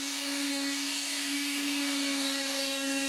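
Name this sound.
concrete vibrator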